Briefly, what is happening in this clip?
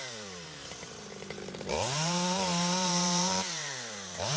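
Stihl MS 200 T top-handle two-stroke chainsaw revving to full throttle again and again to cut through small logs and branches.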